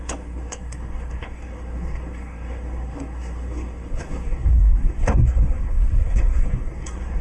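Scattered small metal clicks and clinks as the mower-deck linkage and pins on an old Sears garden tractor are handled and fitted, with a few dull low bumps a little past halfway.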